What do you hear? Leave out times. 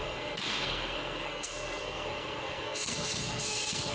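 Steady hum of workshop machinery.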